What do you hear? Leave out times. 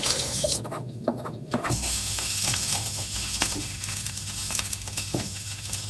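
Eggs frying in a nonstick pan.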